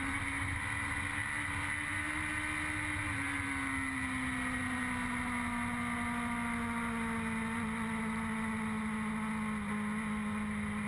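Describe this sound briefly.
BMW S1000RR superbike's inline-four engine at high revs, heard from on board with steady wind rush.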